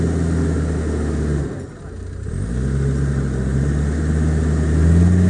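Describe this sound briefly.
Off-road 4x4's engine revving up and down, its pitch climbing sharply several times.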